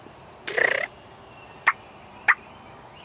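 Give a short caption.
A wild turkey tom calling close by.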